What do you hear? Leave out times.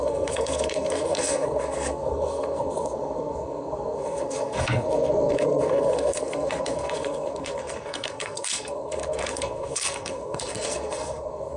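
Close handling of a DJI Osmo Pocket 3 and its plastic accessories and packaging: scattered sharp plastic clicks and taps, a small plastic pouch rustling, and two soft knocks.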